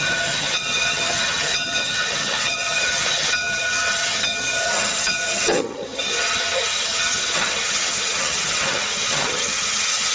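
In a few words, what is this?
steam locomotive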